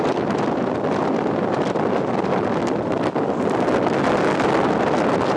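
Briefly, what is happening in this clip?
Loud rush of wind buffeting the microphone at the open window of a moving High Speed Train, mixed with the train's running noise and storm waves breaking against the sea wall beside the track.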